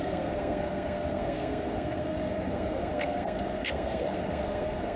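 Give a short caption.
A boat's engine idling in a steady low rumble.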